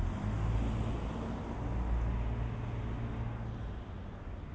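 A car driving past on the street, a low engine hum that swells about a quarter second in and fades after about four seconds, over steady street noise.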